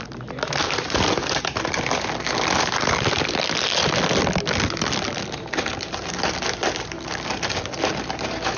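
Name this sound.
plastic packaging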